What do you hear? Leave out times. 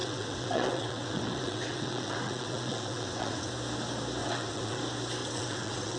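Miniature pinscher puppies playing, giving a few short growls and yips, over a steady background hum and hiss.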